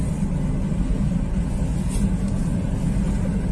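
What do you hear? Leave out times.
Steady low rumble of a car driving, heard from inside the cabin.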